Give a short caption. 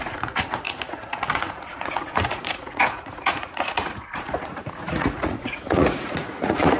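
Toy packaging being handled and pulled open.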